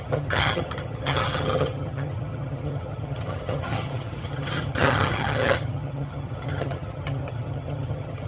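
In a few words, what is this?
metal scraping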